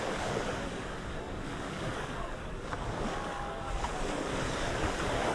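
Small gulf waves washing and lapping in shallow water around concrete pier pilings, with a louder wash as a wave breaks close by in the second half. Wind buffets the microphone throughout.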